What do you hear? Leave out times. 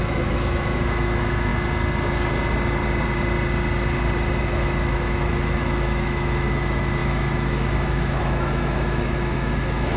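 New York City subway train of R68-family cars in the station, with a steady low electrical hum.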